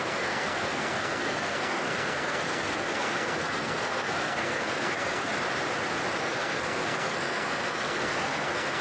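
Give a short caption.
Heavy tropical downpour: a steady, dense hiss of rain falling on foliage, roofs and waterlogged ground.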